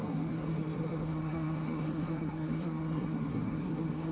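Sawmill's engine running at a steady pitch, a constant low drone with no change in load.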